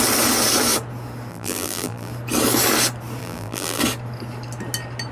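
A man slurping up a mouthful of spicy mixed instant noodles: one long slurp of about a second, then three shorter slurps about a second apart.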